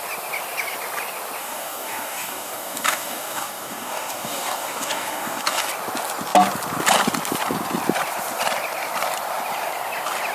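A horse's hooves on a sand arena as it is ridden around a show-jumping course, with two loud thuds a little past halfway as the horse takes a jump.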